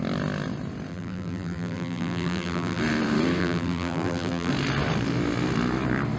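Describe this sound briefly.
Motocross bike engines revving hard and easing off as riders race past, the pitch rising and falling again and again, with a few sudden jumps in the sound.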